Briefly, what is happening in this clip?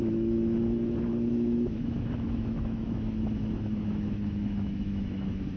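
Motorcycle engine running as the bike rides.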